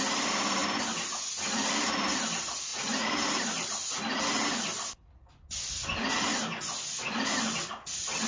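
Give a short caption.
Wagner Control Pro 250R airless paint sprayer running while the gun sprays.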